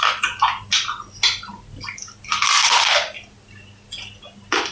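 A person eating cooked crab: the shell is pulled apart by hand and the meat chewed, giving a run of short crackles and clicks in the first second and a half and a longer crunching, sucking sound near the middle.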